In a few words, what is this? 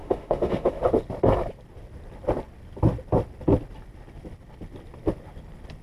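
boat hull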